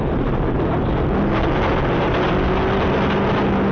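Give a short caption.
Subaru Impreza rally car running hard on a gravel special stage. The engine is loud and constant, its note wavering slightly, over heavy road noise.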